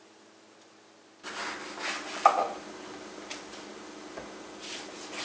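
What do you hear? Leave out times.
Orange being zested on a stainless steel box grater.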